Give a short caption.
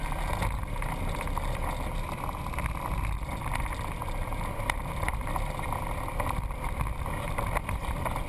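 Off-road vehicle driving on a sandy dirt trail: steady engine and drivetrain rumble with wind buffeting on the microphone, and frequent small knocks and rattles from the rough ground.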